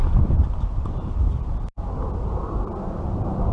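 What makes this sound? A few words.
tennis racket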